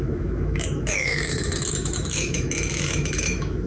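Scratching on a scalp through the hair: a quick run of dry, scratchy strokes from about a second in until shortly before the end, over a low steady hum.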